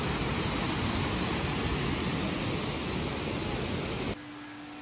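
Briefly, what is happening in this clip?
Steady rush of a mountain torrent pouring through a narrow rocky gorge.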